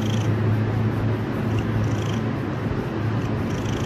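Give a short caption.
Domestic cat purring steadily and deeply while being scratched under the chin, the purr swelling and easing gently with its breathing.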